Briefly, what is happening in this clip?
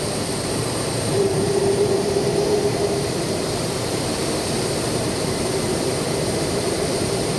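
Turbofan engines of large jet airliners, an Airbus A340 and a Boeing 767, running on the ground: a steady high whine over a broad rushing noise, with a lower hum that swells and fades several times.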